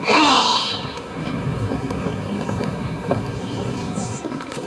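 A short, soft breathy vocal sound, like a sigh or light exhale, in the first second. Then faint ambience with scattered light ticks.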